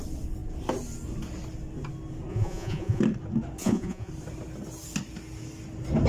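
Interior of a Bolloré Bluebus 12-metre battery-electric bus: a steady low hum with a few sharp knocks and rattles, and a brief higher tone just before the end.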